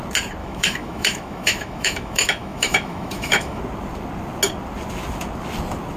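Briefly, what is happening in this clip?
A kitchen knife chopping green bell pepper on a plate, its blade clicking sharply and irregularly against the plate.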